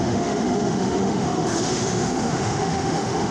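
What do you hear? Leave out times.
Southern Electrostar electric multiple unit running past alongside the platform: a steady rumble of wheels on rail with a faint, slowly rising motor whine and brief sharp rail noises a couple of times.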